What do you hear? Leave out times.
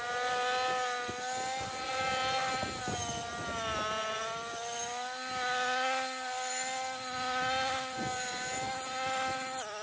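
Husqvarna 128R petrol brushcutter's small two-stroke engine running at high revs while cutting.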